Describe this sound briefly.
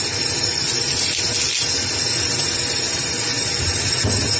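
Kitchen tap running steadily into a stainless steel sink, with peaches being rubbed under the stream. A few short knocks from the fruit being handled.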